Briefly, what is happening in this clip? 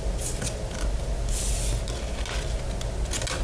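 Photocards and clear plastic card sleeves being handled on a wooden tabletop: scattered light clicks and taps.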